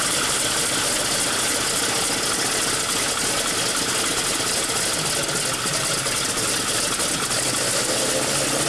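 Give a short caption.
Waco Taperwing biplane's radial engine being started.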